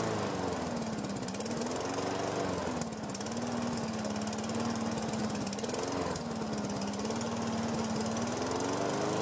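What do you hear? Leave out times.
Toro Recycler push mower's Tecumseh engine running, its speed surging up and down several times while the carburetor is adjusted.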